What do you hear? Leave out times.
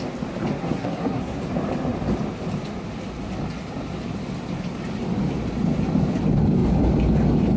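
Steady downpour of rain.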